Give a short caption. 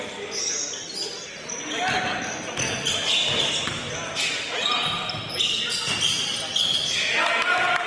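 Live game sound of basketball in a large gym: a ball bouncing on the hardwood court, with indistinct shouting and talk from players and bench.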